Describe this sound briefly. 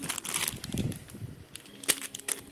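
Plastic wrapping of squishy toys crinkling and rustling as they are handled, with sharp clicks and taps.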